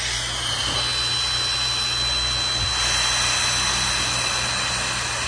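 A person blowing one long, steady breath through the mouthpiece of a handheld breathalyzer to give a breath sample for a blood-alcohol reading: a continuous airy hiss.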